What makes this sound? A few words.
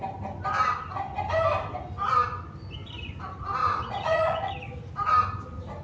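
fowl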